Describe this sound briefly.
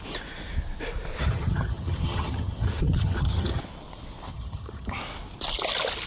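Water sloshing and splashing as a small largemouth bass is landed, handled and let go at the edge of the pond, with low irregular rumbling and knocks of handling on the microphone.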